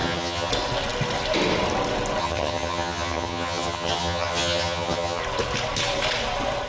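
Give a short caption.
Water spraying hard from a hose onto a concrete floor.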